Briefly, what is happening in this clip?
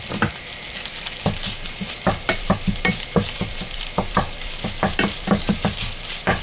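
Wooden spatula knocking and scraping against a metal frying pan while stir-frying egg and rice, over a steady sizzle.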